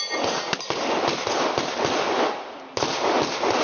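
Two revolver shots about two-thirds of a second apart near the start, the first followed by a brief high metallic ringing.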